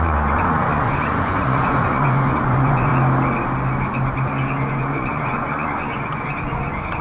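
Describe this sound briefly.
Movie-trailer soundtrack playing through a tinny drive-in window speaker: thin and hissy with no high end, over a low steady hum.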